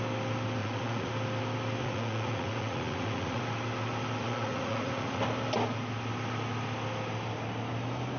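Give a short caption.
Hitachi ZAXIS hydraulic excavator's diesel engine running with a steady hum and a thin whine, while it digs and loads earth. A few sharp knocks stand out.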